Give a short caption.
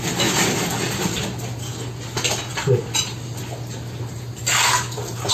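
People eating noodles from plates: forks and chopsticks clinking and scraping on the plates and a plastic bag crinkling in short irregular bursts.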